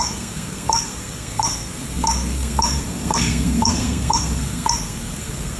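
Samsung GT-S5260 touchscreen dial pad sounding a short key-press beep for each digit as a code is entered: nine brief, slightly rising blips about half a second apart.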